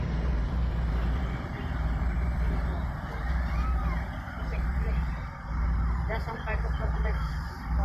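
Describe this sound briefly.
Passenger ferry's engines running steadily inside the cabin.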